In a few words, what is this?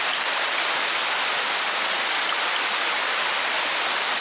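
rain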